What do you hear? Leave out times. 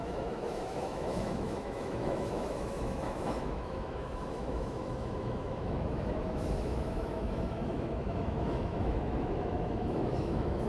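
New York City Subway trains moving through an underground station. The wheels rumble on the rails under a long, steady squeal or whine that drifts slightly in pitch.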